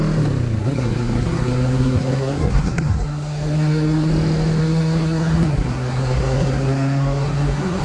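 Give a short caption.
A 2021 Kawasaki Z650's parallel-twin engine running under way. Its note holds steady for stretches, with the revs dipping and climbing again several times.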